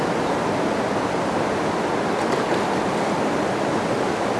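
Steady rush of flowing river water, with a few faint ticks about halfway through.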